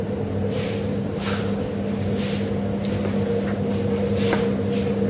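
A steady low hum holding two even tones, with a few faint short soft brushing sounds scattered through it.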